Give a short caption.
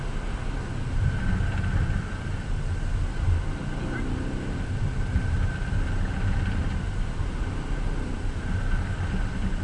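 BMW E39 M5's 4.9-litre V8 heard from inside the cabin while the car is driven hard, its pitch rising and falling repeatedly as it accelerates and lifts between corners.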